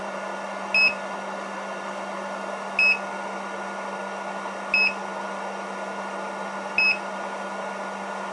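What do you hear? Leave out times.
Hobby LiPo charger's cooling fan running steadily while it discharges a battery.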